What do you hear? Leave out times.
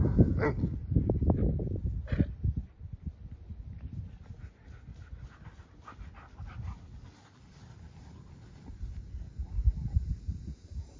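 Dogs playing rough in grass.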